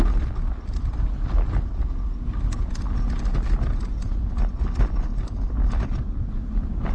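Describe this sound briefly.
Heavy RS New Vision electric scooter riding over a rough forest track: a steady low rumble with frequent knocks and rattles as it goes over bumps.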